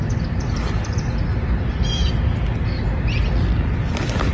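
A few faint bird chirps about halfway through, over a steady low rumble of outdoor background noise, with a couple of light clicks near the end.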